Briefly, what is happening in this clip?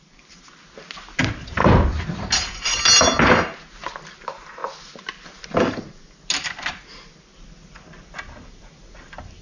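A bench vise being loosened and retightened while a chainsaw is lifted out, turned round and clamped back in by its bar. Irregular thunks, clanks and rattles of the vise handle, metal jaws and saw body against the bench.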